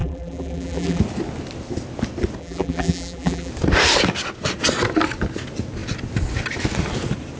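A cardboard box and its packaging being opened and handled by hand: light scattered rustling and small clicks, with one louder rasp of sliding cardboard or paper about four seconds in.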